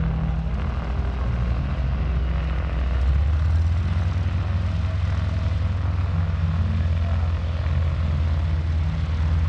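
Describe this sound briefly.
North American SNJ-6 Texan's Pratt & Whitney R-1340 radial engine running at low taxi power as the plane rolls along the taxiway.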